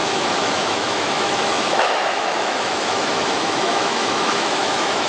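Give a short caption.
Gravure printing machine running at speed.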